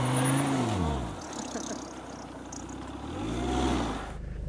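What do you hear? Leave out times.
Jeep Grand Cherokee engine revving up and down as it climbs a snowy hill.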